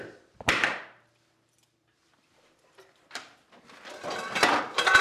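Two hard hammer blows in the first second, then a smaller knock, then a quick run of knocks and clatter near the end.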